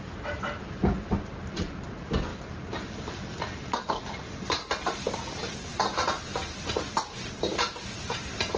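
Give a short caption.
A metal ladle scraping and clacking rapidly against a wok as egg fried rice is stir-fried, over a steady sizzle and burner rush.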